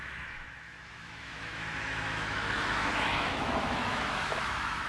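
A motor vehicle passing on the road. Its engine and tyre noise swells to a peak about three seconds in, then eases off.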